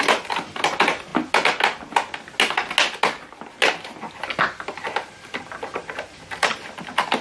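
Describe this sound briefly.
Hard plastic parts of a Hoover Whirlwind bagless cylinder vacuum cleaner being handled: irregular clicks, knocks and rattles as its dust bin and filter are worked on and fitted together.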